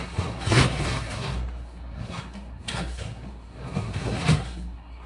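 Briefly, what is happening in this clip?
Rummaging in a search for BB pellets: things shuffled, scraped and knocked about.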